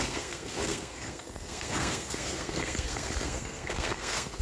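Rough scuffing and rustling handling noise with a low rumble and many short knocks, from a body-worn camera jostled as the wearer moves and reaches down on a muddy, sandy bank.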